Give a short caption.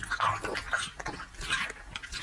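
A grey pit-bull-type dog chewing food hand-fed to it, with wet smacking bites and chomps coming in quick, irregular clusters.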